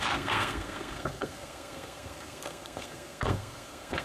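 A car pulling in, with a few short rushes of noise in the first half-second, then a car door shutting with a solid thud about three and a half seconds in, followed by a lighter knock.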